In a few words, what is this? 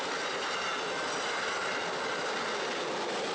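passenger train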